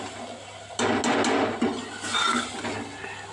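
Metal ladle scraping and clinking against an aluminium pressure cooker as thick onion-and-spice masala is stirred, with a quick run of knocks about half a second in and another near the middle.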